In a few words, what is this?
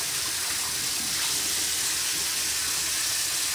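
faucet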